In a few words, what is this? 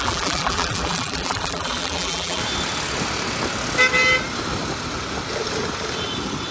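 traffic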